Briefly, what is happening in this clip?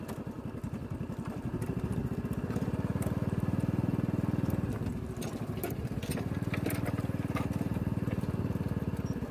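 Motorcycle engine running at low road speed close to the microphone.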